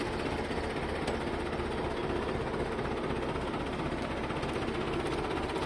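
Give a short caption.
Fiat 640 tractor's diesel engine idling steadily.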